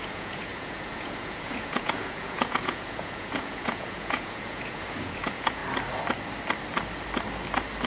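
Cat licking its raised front paw while grooming: a run of small, irregular clicks from its tongue, coming faster in the second half.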